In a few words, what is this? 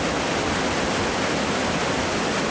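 waterfall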